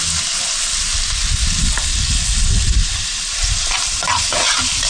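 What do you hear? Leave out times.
Food frying with a steady sizzle, stirred with a utensil.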